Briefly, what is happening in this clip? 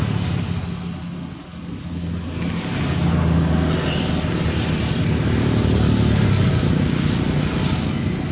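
Road traffic passing close by: motor scooters and cars driving past one after another, engine and tyre noise swelling and fading with each pass.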